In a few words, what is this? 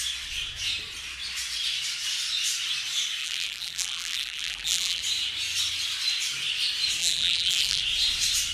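budgies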